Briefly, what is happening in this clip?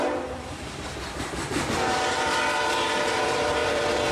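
Air horn of a CSX GE ET44 locomotive sounding a multi-note chord as the locomotive passes, the chord dropping in pitch as it goes by.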